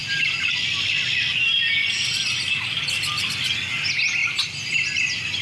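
Several birds chirping and calling over one another, with quick rising and falling notes, over a steady outdoor background. A single sharp click about two-thirds of the way through.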